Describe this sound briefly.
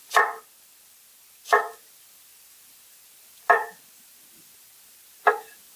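Chef's knife cutting small cucumbers into spears on a wooden cutting board.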